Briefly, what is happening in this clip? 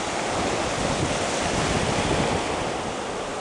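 Ocean surf breaking and washing ashore: a steady rushing wash of waves.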